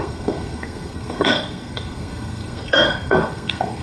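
A metal knife clinking against a ceramic plate while cutting a caramel: a few light taps, then two sharper clinks about three seconds in, a third of a second apart.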